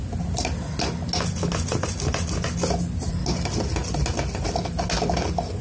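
Irregular light clicks and small scratches of hands handling a nail-art stamper.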